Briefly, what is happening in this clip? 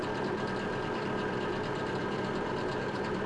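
A few sharp metallic knocks and clanks.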